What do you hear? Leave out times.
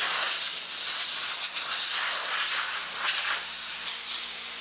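Compressed-air blow gun hissing in long blasts of changing strength, with a few brief breaks, as it blows dust off parts before they are base-coated.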